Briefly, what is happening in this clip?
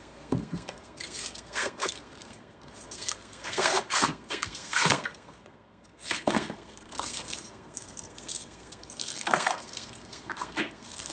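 Cardboard packaging being handled and opened: irregular scrapes, rubs and knocks of cardboard sliding on cardboard.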